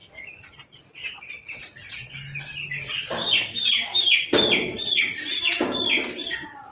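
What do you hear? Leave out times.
A flock of young broiler chicks peeping.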